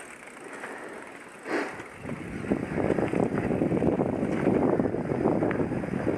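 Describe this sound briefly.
Downhill mountain bike rolling down a dry dirt trail, heard from a helmet-mounted camera: the tyres keep up a constant rough rush on the dirt, mixed with rattle from the bike.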